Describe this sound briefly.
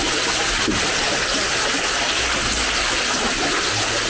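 Water running steadily.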